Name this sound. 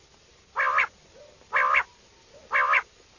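quail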